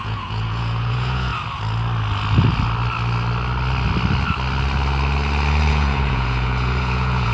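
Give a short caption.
Kubota tractor's diesel engine with a modified exhaust pipe running under load, its pitch dipping and rising several times as the revs change.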